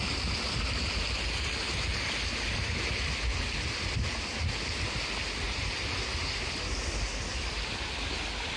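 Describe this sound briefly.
Shallow rocky stream running, a steady rushing hiss, over a low rumble with a few louder low thumps.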